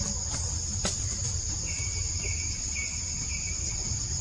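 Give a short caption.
Forest ambience: a steady high-pitched insect drone.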